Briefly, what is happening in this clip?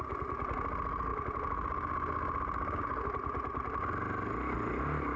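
KTM EXC enduro motorcycle engine running continuously as the bike rides a rough dirt trail, heard close from the bike itself.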